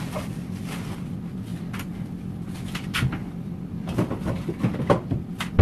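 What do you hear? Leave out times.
Light household clicks and knocks.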